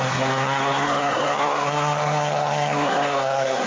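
Semi truck's diesel engine running hard under load as it drags the weight sled, a steady drone whose pitch sags a little near the end.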